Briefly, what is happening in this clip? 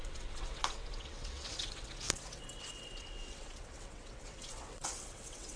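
Wooden spatula stirring wet minced meat with chopped tomatoes and yogurt in a kadhai: wet squelching and sloshing, with scattered sharp taps of the spatula against the pan.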